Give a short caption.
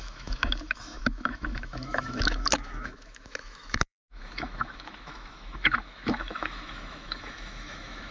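Sea water sloshing and splashing against a GoPro Hero 9 in its waterproof housing as it bobs at the surface, sounding muffled through the housing.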